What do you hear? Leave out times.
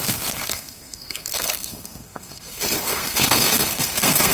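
Dry leaf litter and soil rustling and crunching in irregular bursts as a hand digs out and picks young termite mushrooms.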